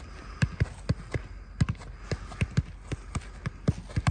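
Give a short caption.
Two footballs being juggled keepy-uppy style at the same time.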